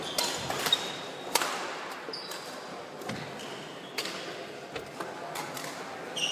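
Badminton play: rackets striking a shuttlecock with sharp pops several times, mixed with short squeaks of shoes on the wooden court floor.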